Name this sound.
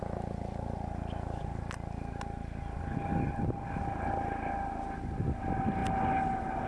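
engine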